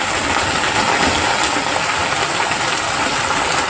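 Chopped jute leaves sizzling in hot mustard oil in a kadai as they are stirred with a spatula, a steady frying hiss with a few light clicks of the spatula on the pan.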